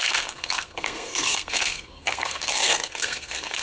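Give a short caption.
Protective paper backing being peeled off a laser-cut acrylic sheet, crinkling and crackling irregularly as it pulls away and folds in the hand.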